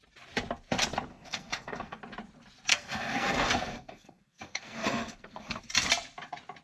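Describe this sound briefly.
Handling noise from a differential carrier with an E-locker being turned over in a galvanised metal bucket.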